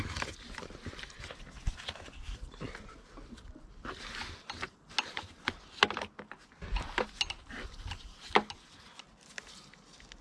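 Scattered clicks, taps and rustling from hands working parts and wiring into an ATV while fitting heated grips, with a few sharper knocks and quieter handling near the end.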